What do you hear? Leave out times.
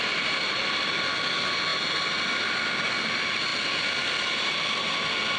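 Jet engines of a B-52H Stratofortress taxiing: a steady whine with several high tones over a rushing noise.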